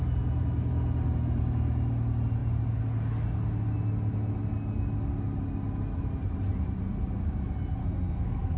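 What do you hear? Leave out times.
ADL Enviro 300 single-deck bus's rear-mounted diesel engine running under way, heard from the back of the saloon.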